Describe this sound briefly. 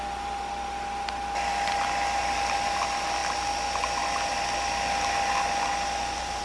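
Nespresso Vertuo coffee machine brewing: a steady motor hum with one high whine as it spins the capsule, over a hiss of coffee streaming into a tumbler over ice.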